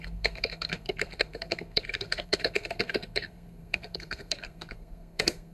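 Computer keyboard typing: a fast run of keystrokes for about three and a half seconds as a long password goes in, then a few slower key presses and one louder keystroke near the end.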